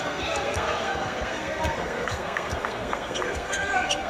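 A basketball bouncing on a hardwood court as it is dribbled, with short sneaker squeaks and a steady crowd murmur in the arena hall.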